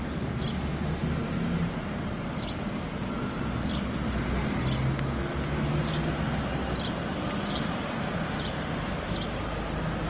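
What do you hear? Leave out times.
Heavy diesel trucks and cars passing on a busy road, with engines running and tyre noise.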